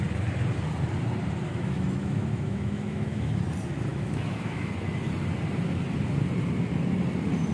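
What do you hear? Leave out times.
A motorcycle engine idling steadily.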